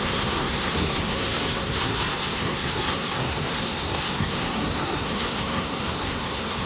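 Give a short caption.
Waterfall cascading over rocks into a pool: a loud, steady rush of falling water.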